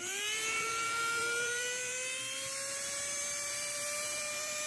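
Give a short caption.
Oster blender's universal motor.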